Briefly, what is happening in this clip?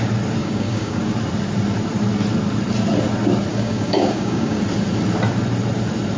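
Steady low hum of a covered pan of chicken curry simmering on a gas burner.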